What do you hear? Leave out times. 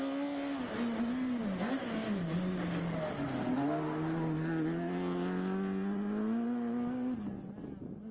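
Rally cars on a gravel stage, engines revving hard. The pitch climbs through each gear and drops sharply at every gear change or lift, several times over.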